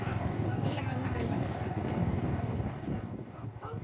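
Motorcycle engine running with road and wind noise while riding. Near the end the engine slows to a slower, pulsing beat and gets quieter, as when the bike eases off.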